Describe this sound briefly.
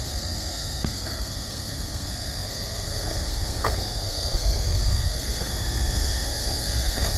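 Summer insect chorus, a dense steady high buzz of cicadas, broken by a few scattered sharp clicks.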